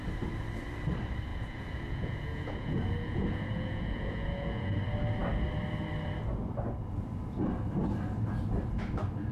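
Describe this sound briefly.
JR East E721 series electric train heard from inside a motor car while running: the VVVF inverter and traction motor whine rises in pitch as the train picks up speed, over a steady running rumble.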